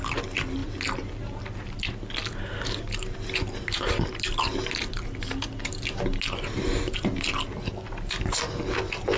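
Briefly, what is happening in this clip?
Close-up eating sounds: wet chewing and lip smacks of rice and chicken curry eaten by hand, with soft squelching as fingers mash rice into the curry on a steel plate.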